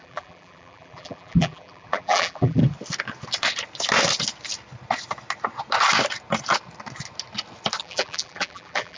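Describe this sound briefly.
Foil wrapper of a baseball card pack crinkling and tearing as it is opened by hand.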